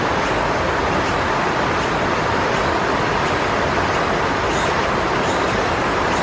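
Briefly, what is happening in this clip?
Steady rushing of river water, an even, unchanging wash of noise.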